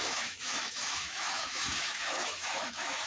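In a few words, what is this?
mud plastering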